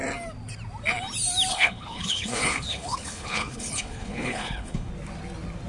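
Rhesus macaques squealing: a quick run of short, high squeaks between about one and four seconds in.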